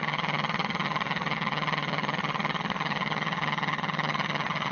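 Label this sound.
engine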